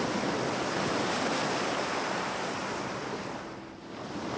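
Ocean surf rushing in a steady wash of noise. It ebbs to a low point about four seconds in, then swells back up.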